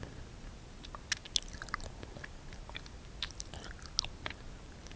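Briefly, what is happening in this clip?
Close-miked mouth sounds of a hard lollipop being sucked and licked: irregular wet clicks and smacks of lips and tongue on the candy over a low steady hiss from the tiny microphone.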